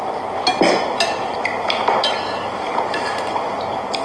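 A few scattered light clinks and taps of a spoon and hands against ceramic plates and bowls at a meal.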